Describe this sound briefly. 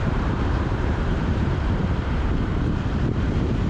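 Steady wind rushing over the microphone on top of the low, even rumble of a vehicle on the move.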